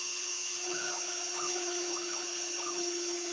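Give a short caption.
Homemade CNC router engraving lettering into a plexiglass sheet. The spindle runs with a steady whine.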